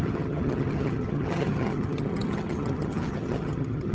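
Vehicle driving slowly on a gravel road, heard inside the cab: a steady low rumble of engine and tyres, with a few faint ticks from gravel or rattles.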